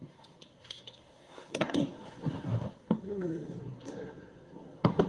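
A spring-loaded desoldering pump snaps as it fires on a solder joint of the battery's BMS board, followed by knocks, clicks and handling rattle as the lithium cell pack is picked up and turned over.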